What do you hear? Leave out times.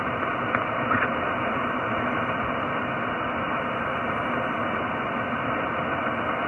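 Shortwave radio receiver tuned to upper sideband on the 15-metre band, giving a steady hiss of band noise on an empty frequency between transmissions, cut off above the voice range.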